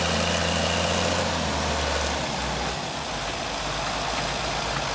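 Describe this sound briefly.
Diesel engines of two ploughing tractors working under load.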